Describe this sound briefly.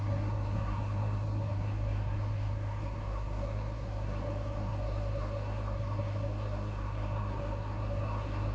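JCB 3DX backhoe loader's diesel engine running steadily as the machine manoeuvres.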